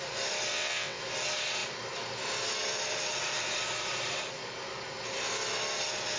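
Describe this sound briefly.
A turning tool cutting a long wooden spindle spinning on a lathe, shearing off shavings with a hissing rasp in repeated passes and short breaks between them.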